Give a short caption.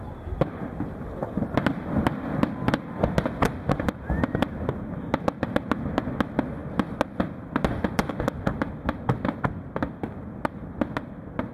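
Aerial firework shells bursting in a dense barrage, many sharp bangs and crackles in quick succession over a continuous low rumble.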